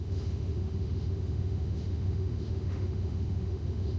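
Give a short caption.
Outdoor lakeside ambience: a steady low rumble with a steady hum over it, and many short, high chirps scattered throughout.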